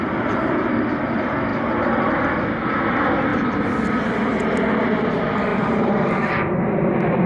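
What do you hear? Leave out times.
An aircraft passing overhead.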